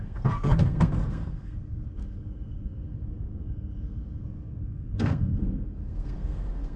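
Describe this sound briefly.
Pot-wash clatter.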